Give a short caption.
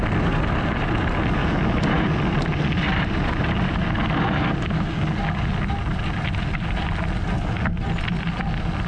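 Wind rushing over the camera microphone and a mountain bike's knobby tyres rolling fast over a gravel and dirt track, with a constant crackle of small stones and frequent clicks and rattles from the bike over the rough surface.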